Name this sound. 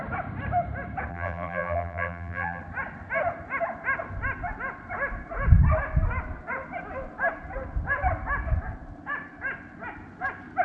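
dog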